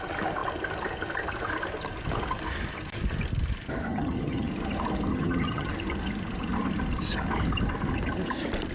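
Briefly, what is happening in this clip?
Mountain bike rolling along a rough dirt singletrack: a steady rumble of wind on the microphone and tyres on dirt, with irregular rattles and knocks from the bike over bumps and ruts.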